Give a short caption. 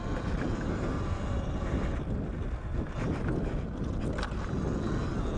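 Talaria Sting R MX4 electric dirt bike being ridden along a dirt trail: a steady, loud rush of wind on the microphone over tyre and drivetrain noise, with a few faint clicks.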